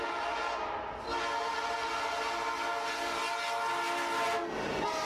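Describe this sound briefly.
A fast New York, Susquehanna & Western freight train sounds its locomotive air horn at a grade crossing in three long blasts.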